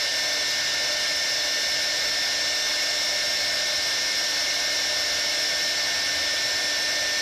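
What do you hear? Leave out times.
CNC router's high-speed spindle running steadily while its bit carves a relief into particleboard: a constant high whine with a hiss above it.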